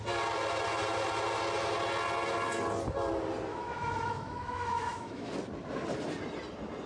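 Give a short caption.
Freight train diesel locomotive horn sounding several chord blasts, two of them long, over the steady rumble of the passing train. Later the freight cars roll by with their wheels clacking over the rail joints.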